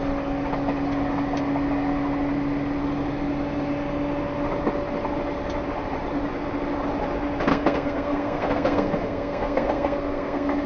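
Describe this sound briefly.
Running sound of an E231 series 1000 commuter train heard at the gangway between cars.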